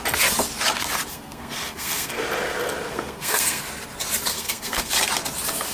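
Paper pages of a Traveler's Notebook being opened and leafed through by hand: irregular rustling and flapping of paper with small sharp ticks.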